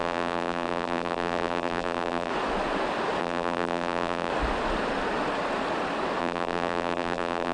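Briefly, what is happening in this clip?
A river running.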